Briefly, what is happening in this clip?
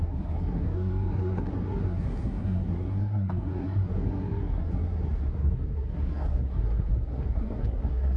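Four-wheel-drive vehicle driving up and over a sand dune.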